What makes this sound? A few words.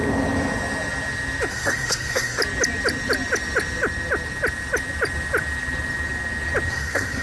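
pheasant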